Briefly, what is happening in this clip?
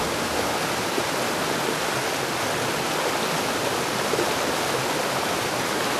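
Steady, even hiss with no tone or rhythm in it.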